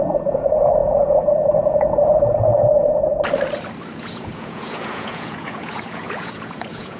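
Muffled underwater sound with a wavering drone, cut off sharply about three seconds in. It gives way to faint soft swishes of fly line being stripped in by hand in short, fast pulls.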